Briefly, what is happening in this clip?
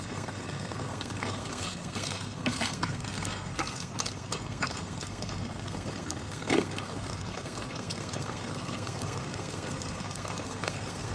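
Clams in chili-paste sauce sizzling steadily in a frying pan as they stir-fry.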